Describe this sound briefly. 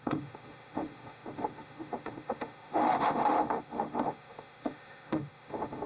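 A small screwdriver turns the screws that fasten a 2.5-inch solid-state drive into its metal laptop drive caddy. Two bouts of rasping and rubbing come as the screws are tightened, with a few sharp clicks as the drive and caddy are handled.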